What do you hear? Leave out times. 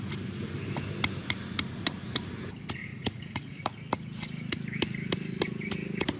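Wooden pestle pounding chilies and garlic in a wooden mortar.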